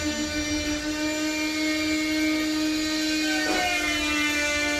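Steady electric machine hum with a whine held at one pitch, unchanging throughout, with a faint short sweep about three and a half seconds in.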